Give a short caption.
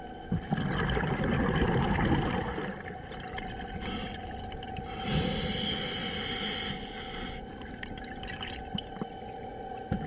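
Scuba diver breathing through a regulator underwater.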